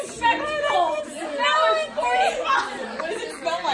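Overlapping voices and chatter of a crowded hall, with a woman laughing.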